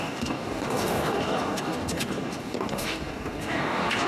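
Tennis rally: a ball struck back and forth by rackets, four or five sharp hits one to two seconds apart, with short shoe squeaks on the hard court over a low crowd murmur.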